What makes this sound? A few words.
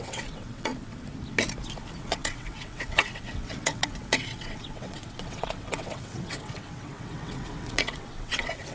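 ladle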